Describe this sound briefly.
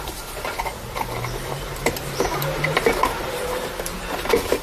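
Irregular clicks and knocks of a single-burner electric hot plate's sheet-metal housing and parts being handled and fitted back together by hand, a dozen or so sharp taps spread out with short gaps between them.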